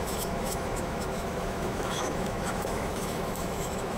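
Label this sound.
handling noise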